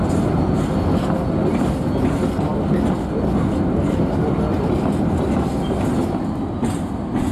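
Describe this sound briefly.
Ballast hopper wagons of a freight train rolling past, their steel wheels clattering over the rail joints. The rumble fades steadily as the train draws away.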